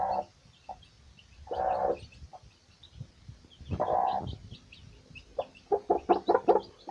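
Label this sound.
chicken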